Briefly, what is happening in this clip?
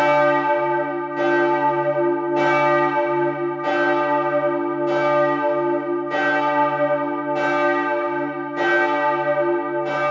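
Large church bell of Bremen Cathedral swinging in full peal, its clapper striking in a steady, even rhythm. Each stroke rings on and fades, over a steady low hum.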